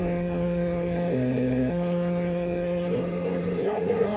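Mosquito Air ultralight helicopter in flight, heard from on board: engine and rotor running at steady speed as a constant hum with several held tones.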